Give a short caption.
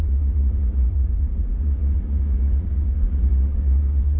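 Steady low rumble of an off-road vehicle driving slowly along a dirt trail, picked up by a camera mounted on its hood.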